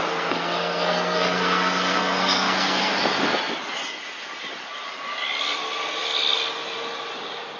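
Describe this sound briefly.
Heavy truck sound.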